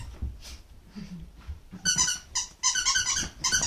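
A squeaky dog toy squeaking as a small dog chews it: one short squeak at the start, then quick runs of squeaks through the second half.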